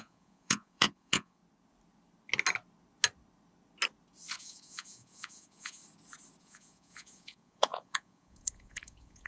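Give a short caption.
Close handling of cosmetics: scattered sharp clicks and taps of plastic containers and lids, and stretches of sticky crackling as clear gel is worked in a jar.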